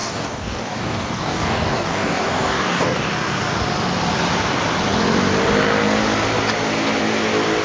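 A motor vehicle's engine running over steady traffic noise, its pitch rising about four and a half seconds in and then holding.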